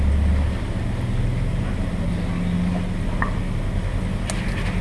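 A low mechanical hum that steps up in pitch about two seconds in, with a few faint small clicks near the end.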